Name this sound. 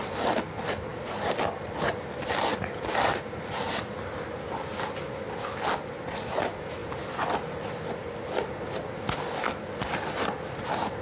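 crackling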